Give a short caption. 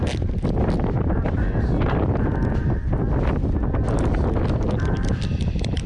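Strong wind buffeting the microphone in a heavy, continuous rumble, with the crinkling and clicking of a plastic blister-pack fishing rig package being handled and opened.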